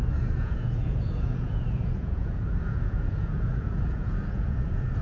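Steady low outdoor background rumble, with a few faint wavering higher sounds drifting over it.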